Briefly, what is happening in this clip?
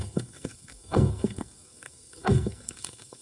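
A tool striking wood, blow after blow: three spaced strikes.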